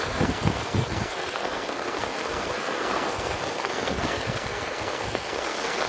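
Steady rushing of running water, with a couple of brief soft thumps about half a second and a second in.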